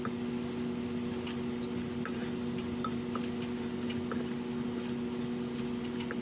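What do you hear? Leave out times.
Hands kneading soft bread dough in a glass bowl: faint squishing with a scattered handful of light clicks against the glass, over a steady low hum.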